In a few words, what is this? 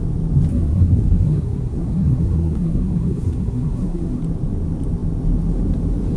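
car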